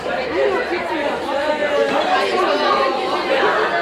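Classroom of students chattering, several voices talking over one another at once.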